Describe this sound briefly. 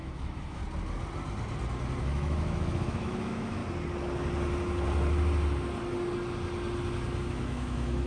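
Volvo A40E articulated dump truck reversing.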